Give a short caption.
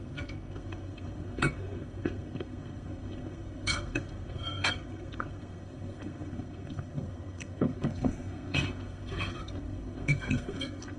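Someone eating fried turkey with a fork: quiet chewing, broken by sharp clicks of the fork on the plate.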